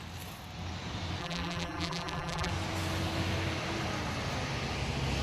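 Outdoor vehicle and traffic rumble that grows steadily louder, with a faint steady hum partway through.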